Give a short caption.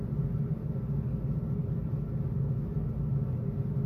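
Steady low hum and rumble of background noise, unchanging throughout, with a few faint steady tones above it.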